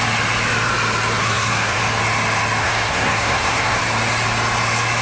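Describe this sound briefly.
Steady engine drone with road noise, heard from close behind a tour coach climbing a steep hill. A low hum holds one pitch throughout, with no gear changes or revving.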